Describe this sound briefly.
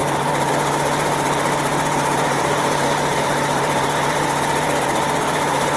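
CH-77 Ranabot light helicopter running on the ground with its rotor turning, a steady engine-and-rotor drone.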